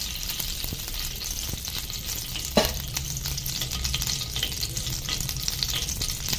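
Ghee sizzling and crackling as it heats in a kadhai: a steady high hiss full of tiny pops, with one sharper click about two and a half seconds in.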